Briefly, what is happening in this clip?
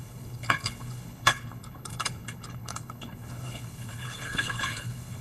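Clicks and clinks of LED light pods being slid onto a light bar rail and pushed along it, several of the knocks ringing briefly. A steady low hum runs underneath.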